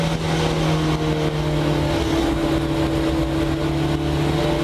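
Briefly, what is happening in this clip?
Mitsubishi Evo 8 race car's turbocharged four-cylinder engine heard inside the cabin at speed on track, its pitch climbing under acceleration and dropping off for corners.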